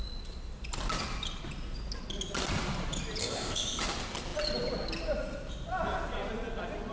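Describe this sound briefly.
Badminton play echoing in a large sports hall: sharp cracks of rackets hitting the shuttlecock, footfalls, and short high squeaks of court shoes on the wooden floor, with voices of players in the background.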